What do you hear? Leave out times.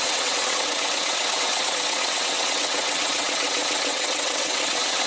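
Sole stitching machine running: its motor hums with a steady tone.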